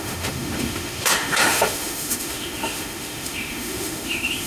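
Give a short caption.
Scattered light metal clicks and knocks as washers, clevis pins and hairpin clips are fitted to a riding mower deck's hanger linkage by hand.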